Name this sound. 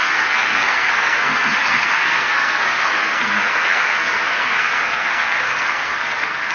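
audience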